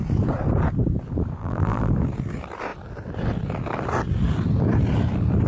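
Ice skate blades scraping and gliding over the ice of a frozen pond, in irregular strokes.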